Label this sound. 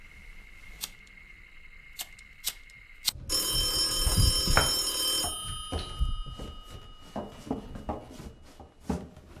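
telephone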